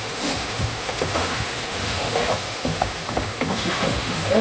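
Chunks of fish in tomato sauce sizzling in a nonstick frying pan, stirred with a wooden spoon that scrapes and knocks lightly against the pan, the knocks coming more often from about halfway in.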